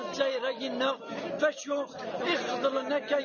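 A man talking, with the chatter of a crowd behind him.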